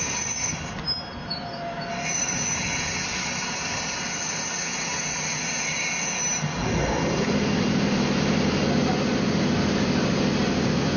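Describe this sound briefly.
Double-headed EF64 electric locomotives on a freight train creeping in to a stop, wheels and brakes squealing over a loud hiss of air.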